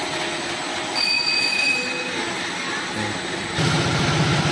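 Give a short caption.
Factory machinery running: an automatic razor-wire mesh welding line makes a steady mechanical noise.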